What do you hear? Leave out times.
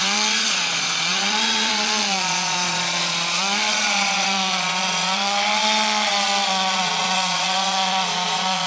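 Chainsaw fitted with a carving bar running and cutting into wood, its revs wavering as it bites.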